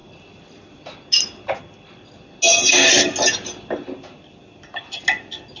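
Wire mesh skimmer clinking against a stainless steel pot and a glass bowl as boiled baby corn pieces are scooped out of the water and tipped into the bowl, with scattered light clinks and one louder clatter about two and a half seconds in.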